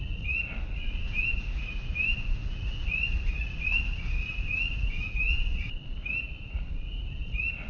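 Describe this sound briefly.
A chorus of frogs calling.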